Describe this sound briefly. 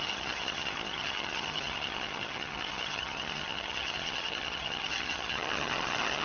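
Hymek D7076 diesel-hydraulic locomotive's Maybach V16 diesel engine running steadily at low power as the locomotive moves slowly and stands at the platform, with a steady high whine over the engine note.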